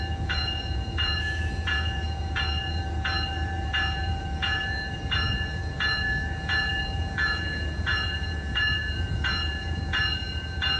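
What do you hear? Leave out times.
MPI MP36PH-3C diesel locomotive idling close by with a steady low drone.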